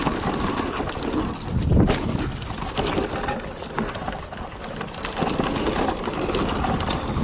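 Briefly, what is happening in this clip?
Riding noise from a hardtail e-mountain bike on a leaf-covered dirt trail: wind rushing over the camera microphone, tyres rolling over dirt and leaves, and the bike knocking and rattling over bumps.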